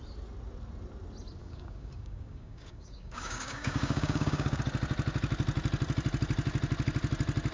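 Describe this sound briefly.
Yamaha YZF-R125's 125 cc single-cylinder four-stroke engine breathing through a Mivv GP aftermarket exhaust.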